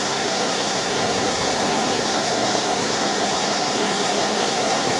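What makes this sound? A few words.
traffic noise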